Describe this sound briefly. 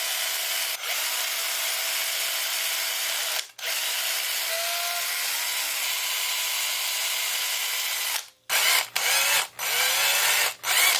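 Cordless drill boring small holes into a hand-held wooden lure body for the hook hangers and tie-on eye.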